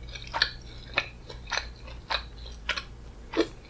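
A person chewing a mouthful of seasoned french fries with mouth closed, close to the microphone: about six soft, regular chews, roughly two a second.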